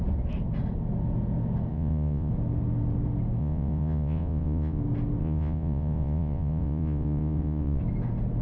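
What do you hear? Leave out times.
City bus running along the road, heard from inside the cabin: a steady low engine and drivetrain drone with road noise, and scattered light clicks and rattles.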